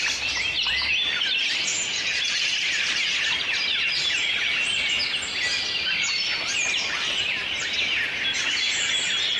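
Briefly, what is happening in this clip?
A dense chorus of woodland songbirds, many chirps and songs overlapping continuously.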